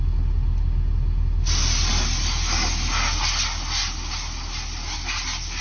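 Compressed air hissing loudly from an air-hose blow gun, cutting in suddenly about one and a half seconds in and blowing chaff off a tractor, over the steady low rumble of an engine running.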